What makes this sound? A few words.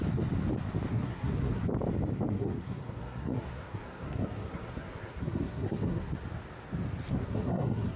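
wind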